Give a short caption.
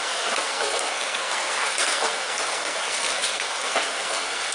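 Steady rain on a glass window: an even hiss of falling rain with many small, sharp drop ticks scattered throughout.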